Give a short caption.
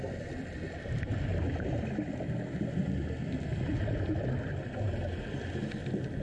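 Muffled underwater rumble and water noise picked up by a GoPro inside its waterproof housing while diving, dense and low and rising and falling unevenly.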